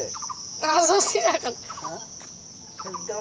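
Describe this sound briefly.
Insects drone steadily at a high pitch throughout.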